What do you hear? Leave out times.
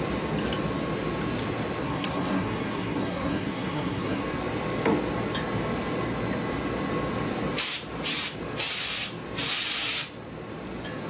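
Air-powered engine-cleaning gun spraying water drawn up its suction hose, giving loud hissing blasts of compressed air and mist.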